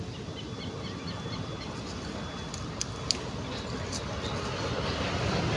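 Low rumble of an approaching vehicle, growing steadily louder.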